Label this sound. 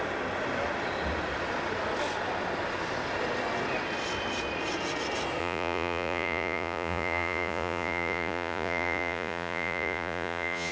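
reversing beeper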